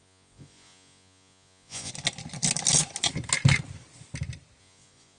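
Handling noise of makeup brushes and small tools being picked up and set down: a run of clicks and rustles lasting under three seconds, with one sharp click the loudest, then quiet.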